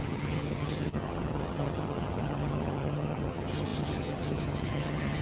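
Rubbing, scraping noise over a steady low rumble of wind on the microphone. From about two-thirds of the way in, a rapid run of light scratchy ticks.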